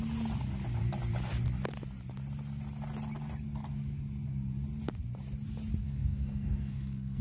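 An engine running steadily: a low, even hum that shifts slightly in pitch about half a second in and rises and falls near the end. A few short clicks sound over it.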